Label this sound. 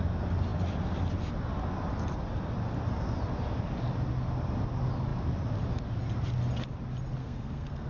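traffic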